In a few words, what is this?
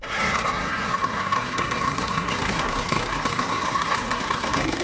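cardboard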